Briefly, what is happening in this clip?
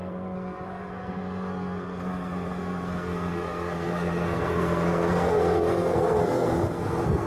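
Four-stroke engine of a radio-controlled model boat running steadily at speed.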